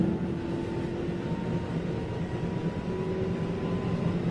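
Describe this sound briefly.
Tobu 8000-series electric train, heard from inside motor car MoHa 8266: the resistor-controlled TM-63 traction motors whine with a slowly rising pitch as the train gains speed, over steady wheel and rail rumble.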